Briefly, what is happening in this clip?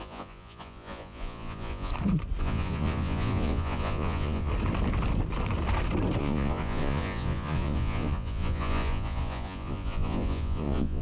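Mountain bike descending a downhill trail.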